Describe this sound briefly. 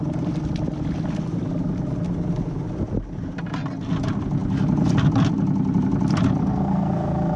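Small boat engine running steadily as the dinghy moves over the water.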